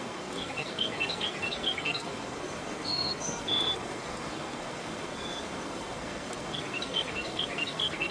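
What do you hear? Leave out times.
Water rushing steadily over a low dam.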